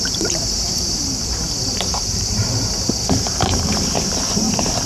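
Hands working water into dry herabuna dango paste bait in a plastic bowl: soft rustling and crunching with a few small knocks, the loudest about two-thirds of the way through. Under it runs a steady high drone of insects.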